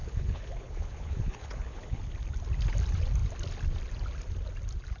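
Wind buffeting the microphone in a low, uneven rumble, with water lapping and splashing against a kayak hull under way.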